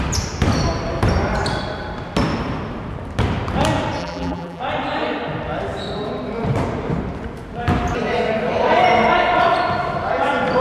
Prague, Czech Republic - Deutsche Gymnasium Praha
German Gymnasium in Prag, Schwarzenberská 1/700, gym hall basketball match. The recording was used in 2001 for a sound installation in a gallery in Linz.
Prague-Prague, Czech Republic, 8 September 2001, 15:12